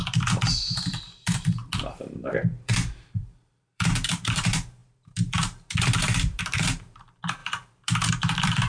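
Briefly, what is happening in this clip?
Typing on a computer keyboard.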